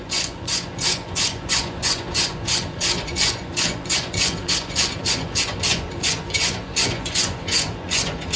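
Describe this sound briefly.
Hand ratchet wrench clicking as the mounting bolts of a new front wheel hub bearing assembly are run in and tightened.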